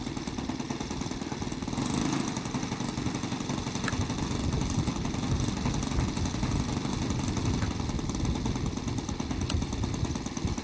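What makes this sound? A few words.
model airplane engine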